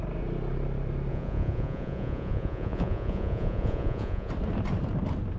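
Honda PCX scooter's engine running as it is ridden along, a steady hum under a loud rush of road noise, dropping away near the end.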